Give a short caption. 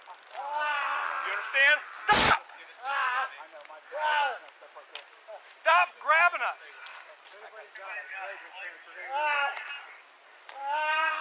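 A man crying out and groaning in distress again and again during a struggle on the ground, with short, high-pitched wordless yells.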